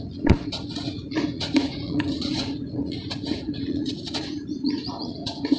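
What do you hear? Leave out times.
Dry brown dirt lumps crushed and crumbled by hand, the powder pouring down in a stream of crunchy crackles and soft hisses.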